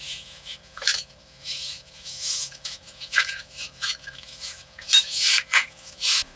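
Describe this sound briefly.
Handling noises and several clunks as a rusty sickle blade is set into a plastic trough.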